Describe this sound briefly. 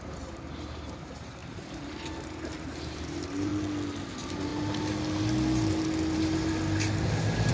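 Small outboard motor on an inflatable boat running on a fast, flooded river, its pitch shifting as the boat manoeuvres.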